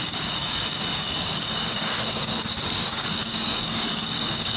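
Night insects, crickets, trilling in a steady chorus, with a higher chirp pulsing rapidly and evenly over it.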